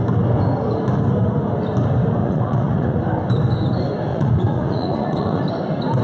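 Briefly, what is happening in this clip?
A basketball being dribbled and bouncing on a gym floor during live play, with scattered short knocks and brief high squeaks of sneakers, over a steady murmur of spectators' and players' voices in a large gym.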